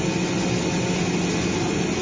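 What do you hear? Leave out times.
A CNC oscillating knife cutting machine running as it cuts a coil car mat. It makes a steady mechanical hum and hiss, with a low tone that swells and eases a little now and then.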